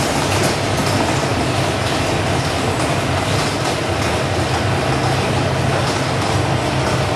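Loud, steady rumbling noise, with a strong low hum under an even hiss and no breaks.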